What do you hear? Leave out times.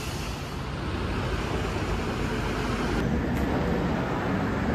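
City street traffic.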